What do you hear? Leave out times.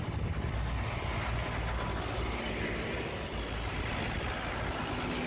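Tractors and cars driving past one after another, diesel engines running with a steady low rumble that rises and falls as each vehicle goes by.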